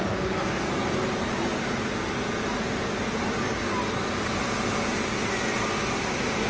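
Steady background noise with a faint low hum and indistinct voices.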